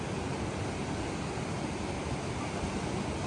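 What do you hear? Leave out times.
Fast white-water river rushing over rocks close by: a steady, even rushing noise with no change.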